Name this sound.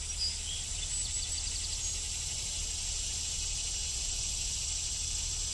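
insects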